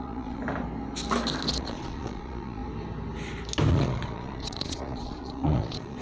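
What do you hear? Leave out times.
Short squeaky rattles.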